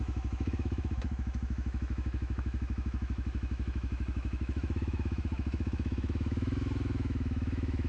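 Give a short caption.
Motorcycle engine running on an off-road ride.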